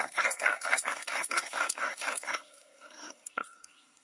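Ginger and garlic being ground on a stone slab (shil-nora) with a stone roller: quick back-and-forth rasping strokes, about four a second, that stop about two and a half seconds in. A single sharp knock follows about a second later.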